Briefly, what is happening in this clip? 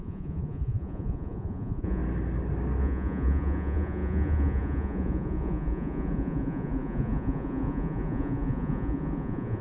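Tecnam P2008's Rotax 912 flat-four engine and propeller droning steadily in cruise, heard from inside the cockpit.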